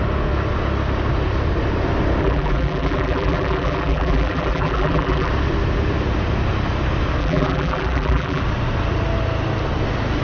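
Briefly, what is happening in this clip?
Steady low rumble of a vehicle driving along a paved road, with road noise filling the sound throughout.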